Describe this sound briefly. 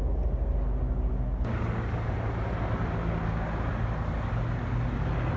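A steady low engine drone with an even hum.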